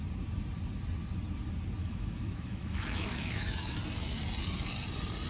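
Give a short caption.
RYKO UltraSonic 2001 overhead car wash heard from inside the car.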